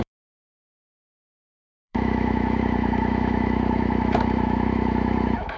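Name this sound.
motorcycle exhaust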